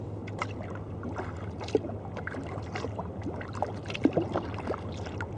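Sea kayak paddling: irregular small splashes and drips of the paddle blades in calm water, over a steady low hum.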